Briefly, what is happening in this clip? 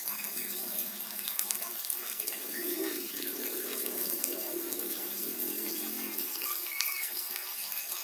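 A steel spoon stirring and scraping boiled potato pieces in a pan, knocking against the pan many times, over a steady hiss.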